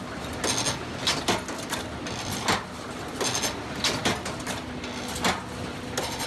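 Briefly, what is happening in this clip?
Hinge joint field fence machine running.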